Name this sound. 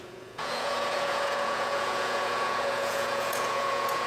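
oven fan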